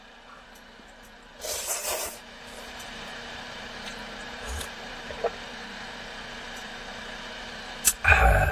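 Pot of noodle soup bubbling on a portable gas stove, a steady hiss, with a short hissing burst about one and a half seconds in. A click and a loud knock come near the end.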